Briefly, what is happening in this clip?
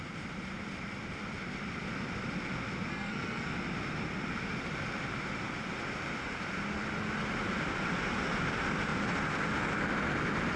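Yamaha WaveRunner jet skis running at speed over open water, engine note with water rushing at the hull and wind on the microphone.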